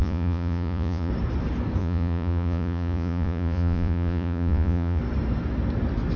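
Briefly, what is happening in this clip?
A steady low rumble of background noise.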